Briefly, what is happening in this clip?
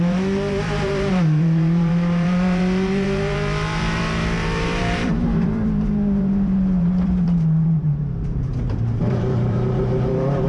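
Turbocharged Subaru EJ257 flat-four in an STI-swapped GC8 race car, heard from inside the cabin under hard track driving. The engine pitch climbs and falls in several long sweeps as it accelerates and slows.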